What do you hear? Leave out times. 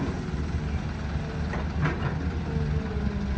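Excavator working.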